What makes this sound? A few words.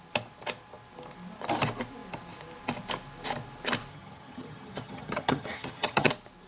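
wooden puzzle box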